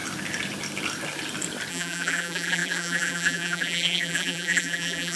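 Brewed coffee trickling and dripping faintly from a cloth sock filter into a cup.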